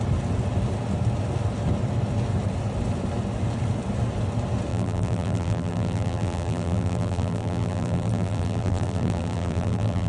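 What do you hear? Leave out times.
Food frying in oil in a nonstick pan: a steady sizzle with faint crackling, over a steady low hum.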